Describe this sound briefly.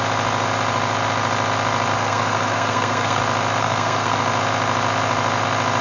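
Microwave oven cooling-fan motor running on the bench: a steady electrical hum with a whir.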